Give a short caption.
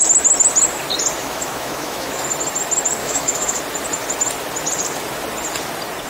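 Outdoor bush ambience: a steady soft hiss with repeated very high, rapid chirping trills.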